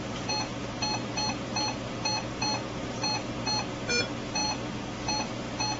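Retevis RT95 mobile radio's key beeps: an uneven string of short double blips, about two to three a second, as it is stepped through channels, with one different, higher beep about four seconds in. A low steady hum lies underneath.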